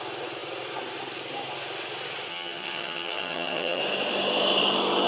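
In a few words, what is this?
vehicle engine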